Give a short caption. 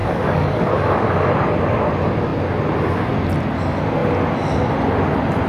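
Boeing 737 MAX 8 jet airliner passing low on final approach, its CFM LEAP-1B turbofans at approach power giving a steady, dense rumble.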